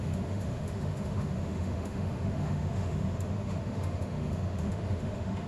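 Steady low hum under faint crackling and scraping as a wooden spatula stirs an onion-tomato masala frying in a nonstick pan.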